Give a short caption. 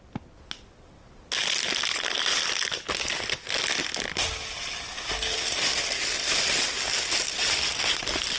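Disposable plastic gloves crinkling and rustling as gloved hands knead and shape cookie dough. It comes in several long stretches with short quieter pauses between.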